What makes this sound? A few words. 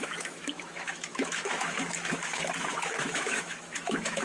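splashing water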